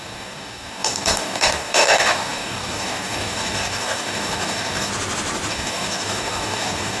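A few sharp clinks and knocks about half a second in, then a metal mesh sieve being shaken over a glass bowl as dry ingredients are sifted. The sifting is a soft, fast, even rattle.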